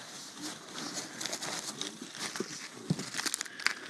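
Packing paper and plastic wrapping crinkling and rustling as a parcel is unwrapped by hand, with a run of sharper crackles about three seconds in.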